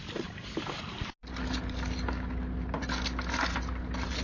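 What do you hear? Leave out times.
Live crabs clicking and scraping against each other and against a plastic bucket as tongs work through them: many sharp, irregular clicks over a steady low hum.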